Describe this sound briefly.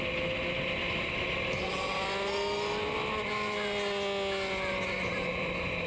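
Motorcycle engine running at cruising speed, heard from the moving bike with heavy wind rush over the microphone.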